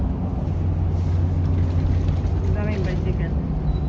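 Steady low rumble, with a brief voice about three seconds in.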